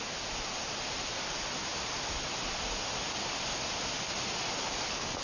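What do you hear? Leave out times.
Water running over the rocks of a bush creek or small waterfall, a steady rush that slowly grows louder as it is approached.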